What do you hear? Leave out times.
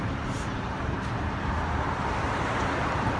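Steady road noise of a slow procession of police cars and other vehicles driving past.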